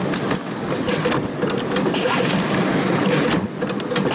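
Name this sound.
packing machine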